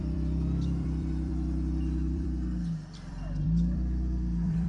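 Off-road 4x4's engine running steadily. Just before three seconds in, its note dips and falls away, then climbs back and levels off within about a second.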